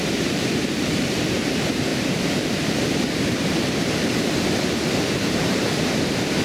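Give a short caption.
Water pouring over a stone weir and rushing through the river below: a steady, dense roar.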